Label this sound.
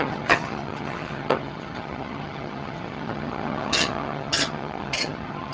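truck engine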